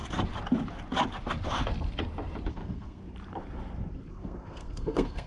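Irregular light knocks and taps aboard a small fishing boat, over a low steady rumble of wind and water, with a louder knock about five seconds in.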